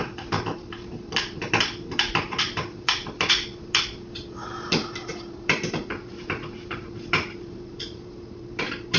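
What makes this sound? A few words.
furniture assembly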